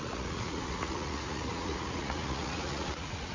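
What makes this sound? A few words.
ambient noise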